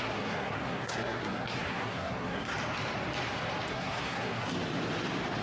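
Ice hockey rink sound during play: a steady hum of the arena and crowd with sharp clacks of sticks and puck scattered through, and a louder thump about four and a half seconds in.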